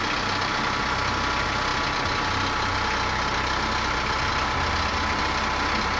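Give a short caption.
An engine running steadily at an even speed, with a low pulsing note and a steady higher whine.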